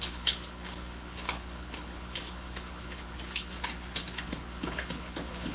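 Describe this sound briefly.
Fingertips rubbing and pressing glued-on tire lettering into a tire's rubber sidewall.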